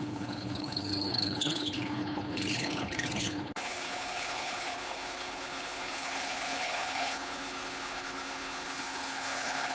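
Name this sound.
power tool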